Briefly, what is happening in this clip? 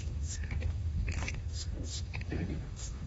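Straight razor scraping short strokes through lathered beard stubble on a cheek.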